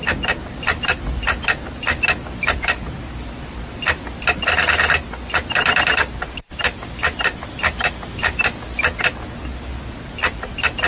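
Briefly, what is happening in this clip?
Small plastic toy figures clicking.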